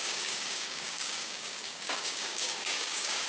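Small plastic baggie crinkling and rustling as a pin fastened through it is worked loose by hand, with two light clicks, one about halfway through and one at the end.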